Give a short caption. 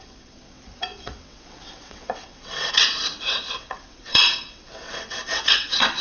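A serrated kitchen knife slicing elephant garlic cloves on a hard plate. It starts near silent with a few faint ticks.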